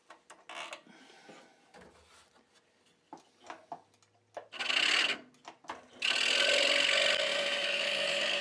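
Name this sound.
scroll saw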